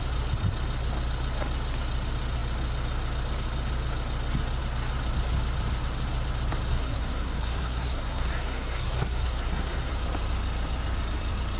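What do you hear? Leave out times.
Steady, unbroken rumble of city traffic mixed with low wind noise on the microphone.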